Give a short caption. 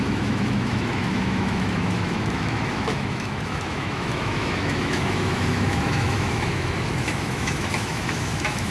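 Chive cakes deep-frying in a large wok of hot oil, a steady sizzle over a constant low rumble.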